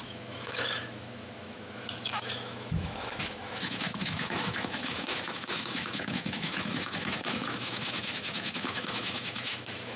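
A small bristle brush scrubbing a circuit board in rapid back-and-forth strokes, cleaning moisture corrosion off the pads; the fast run of strokes starts about three and a half seconds in and stops just before the end. A few light clicks and a single knock come before it.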